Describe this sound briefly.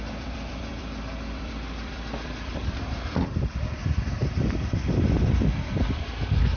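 Ford Transit Custom diesel van idling with a steady low hum.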